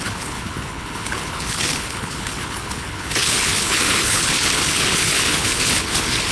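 Dry fallen leaves rustling and crunching under footsteps on a leaf-covered slope, starting suddenly about three seconds in and then running on as a dense crackle; before that only a few faint crackles.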